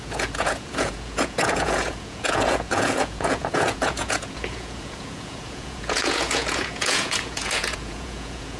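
Table knife spreading basil pesto on toasted bread, a run of quick dry scrapes of the blade over the crust. After a short pause, a second quick burst of rustling and crinkling, as the plastic package of sliced ham is handled and opened.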